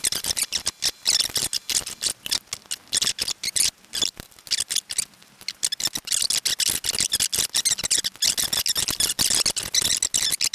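Cotton swab scrubbing inside the plastic USB port housings of an original iMac keyboard to clean off grime: a rapid, irregular, scratchy rubbing, with a brief lull about three and a half to five and a half seconds in.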